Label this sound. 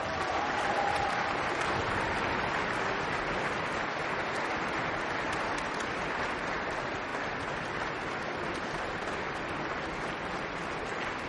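audience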